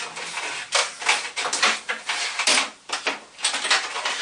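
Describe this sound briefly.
Irregular scrapes, rustles and light knocks as a USB cable is fed through the cable hole in a monitor stand and handled behind the monitor.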